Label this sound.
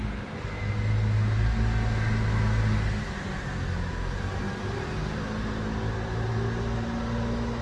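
motor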